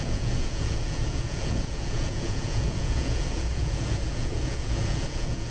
Train, Verviers - Pepinster
A ride in the driver's cabin of a Belgian AM66 electric railcar going from Verviers Central to Pepinster. Bell = green signal, buzzer = dead man's circuit. Binaural recording with Zoom H2 and OKM earmics.